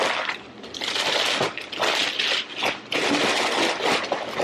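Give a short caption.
Sheets of tissue paper packing being pulled out of a package and crumpled by hand: continuous crinkling and rustling.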